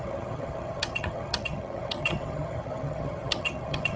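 Push buttons on a Zonestar P802QR2 3D printer's LCD control panel clicking as they are pressed to move through the menu: a series of sharp clicks from about half a second in, several in quick pairs, over a faint steady hum.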